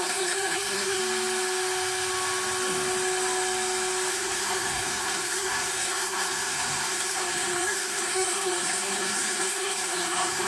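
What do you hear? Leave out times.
CNC wood lathe carving a wooden baluster: the high-speed carving spindle runs with a steady whine as it cuts the wood, over a lower motor hum that comes and goes.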